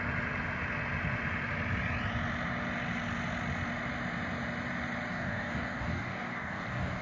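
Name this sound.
tractor engine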